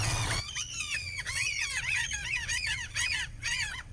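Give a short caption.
A flock of birds calling, many short sharp calls overlapping busily.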